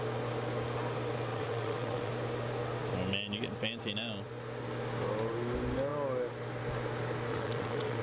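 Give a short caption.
Chocolate enrobing machine running: its motor, pump and conveyor give a steady mechanical hum.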